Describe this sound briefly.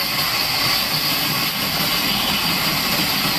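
Large wood-cutting band saw slicing through a log: a steady, high hiss that holds constant throughout.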